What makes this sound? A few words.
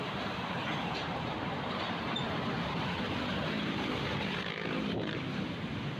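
road traffic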